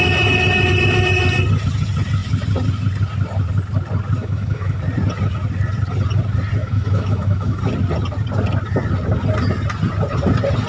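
Taxi engine and road noise heard from inside the moving cab, a steady rumble throughout. A vehicle horn sounds for about a second and a half at the start.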